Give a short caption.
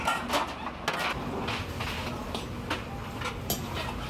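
Busy restaurant kitchen noise: a steady low rumble under scattered short clinks and clatters of stainless steel bowls and utensils.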